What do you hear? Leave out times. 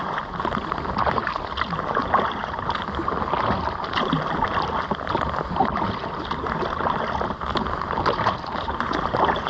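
Kayak paddling on open water.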